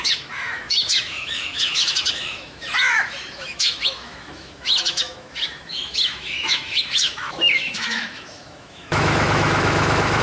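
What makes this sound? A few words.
toy motor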